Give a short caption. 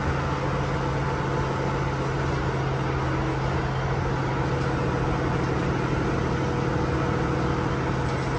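A NovaBus LFS CNG city bus, heard from inside, running steadily on its Cummins ISL-G 8.9 L six-cylinder natural-gas engine with road noise.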